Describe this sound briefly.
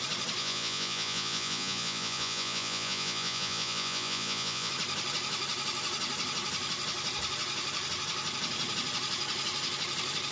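Small LEGO electric motor driving a pneumatic pump, running steadily with a fast, even rattle as it keeps the air supply charged.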